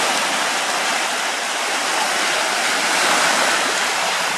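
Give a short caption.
Small sea waves washing in and breaking on a sandy shore and low rocks, a steady rushing surf.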